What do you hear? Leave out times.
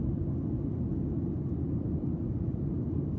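Steady low rumble inside the cabin of a Boeing 737-800 climbing after takeoff: its CFM56-7B engines and the rushing airflow, unchanging throughout.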